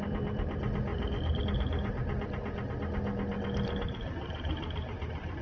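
A chorus of frogs calling, with a few short rising trills about half a second long over a dense, fast pulsing chorus. A steady low engine hum from a farm tractor runs underneath and fades out about two-thirds of the way through.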